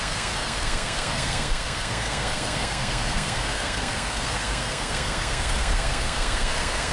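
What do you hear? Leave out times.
Heavy torrential rain falling steadily on a palm-thatch roof, water pouring off the fronds in a dense, even hiss.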